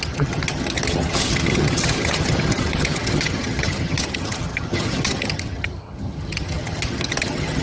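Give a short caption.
Wood campfire burning.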